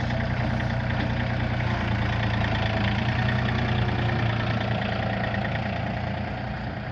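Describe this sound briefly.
John Deere 3025E compact tractor's Yanmar three-cylinder diesel running steadily.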